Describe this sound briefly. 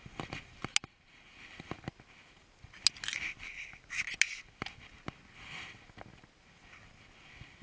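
Water splashing and lapping against a plastic pedal boat's hull, with scattered sharp clicks and knocks.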